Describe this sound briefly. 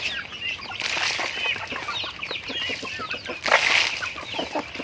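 A flock of chickens, hens and roosters, clucking and chattering without pause as they forage, with many overlapping short calls and scattered short knocks.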